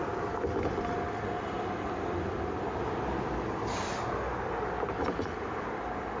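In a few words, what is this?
tram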